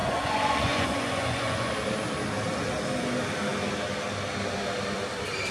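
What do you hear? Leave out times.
Class 331 electric multiple unit passing close by along a station platform.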